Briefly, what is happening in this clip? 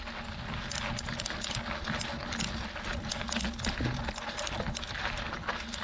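Mountain bike riding over a rocky gravel road: tyres crunching on loose stones with a steady low rumble, and frequent small rattles and clicks from the bike jolting over the rocks.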